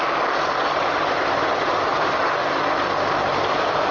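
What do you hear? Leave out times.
AH-64 Apache attack helicopter flying low and close, its twin turboshaft engines and rotors running with a steady, loud noise.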